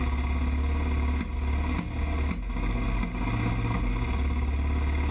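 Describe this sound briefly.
Sport ATV (quad) engine running hard under throttle.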